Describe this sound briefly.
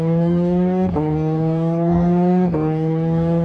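BMW K1300R's inline-four engine through an AC Schnitzer aftermarket exhaust, accelerating through the gears. The pitch climbs and drops back at each quick upshift.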